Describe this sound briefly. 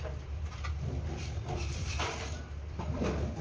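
Steel notched trowel, cut from a circular saw blade, scraping tile adhesive and knocking against a plastic mortar bucket: a few short scrapes and knocks.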